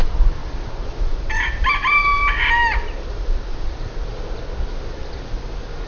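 A rooster crowing once, about one and a half seconds in: a single cock-a-doodle-doo of about a second and a half, ending in a falling note. It sits over a low rumble of wind.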